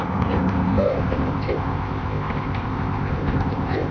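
Steady outdoor background noise, a low rumble with a hiss above it, typical of distant road traffic and wind, with a short click near the start.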